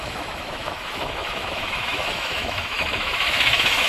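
Isuzu V-Cross pickup driving over rough field ground: engine running with steady rumbling and rattling noise, growing a little louder near the end.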